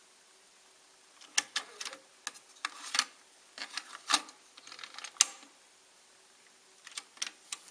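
JVC KD-A11 cassette deck's mechanism being worked by hand. A run of sharp clicks and clunks comes from the eject, the cassette door opening, a TDK cassette taken out and pushed back in, and the door snapped shut. Near the end there is a short cluster of clicks as the piano-key Play button is pressed.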